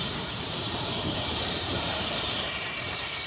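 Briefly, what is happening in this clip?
Steam locomotive No. 705 passing close by, its steam hissing and growing louder.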